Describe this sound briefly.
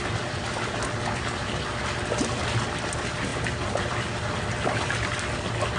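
Swimming pool water trickling steadily, with a few faint taps.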